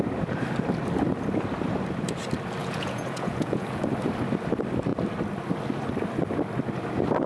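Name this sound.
wind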